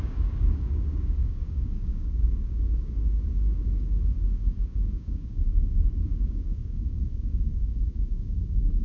Im Kirchenraum der St. Andreas Kirche. Die Stille des Ortes im Hintergrund der Stadtambience.
Inside the St. Andreas Church. The silence of the space.
Projekt - Stadtklang//: Hörorte - topographic field recordings and social ambiences